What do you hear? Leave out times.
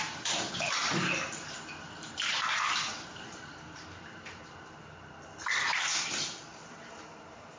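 Water sloshing and splashing in a plastic basin as hands wash a kitten, rubbing it down in the water.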